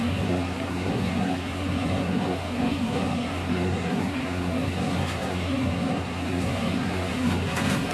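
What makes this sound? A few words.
newspaper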